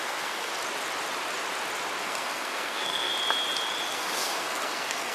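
Steady rushing of a creek. Just past the middle, a single high, flat tone sounds for about a second.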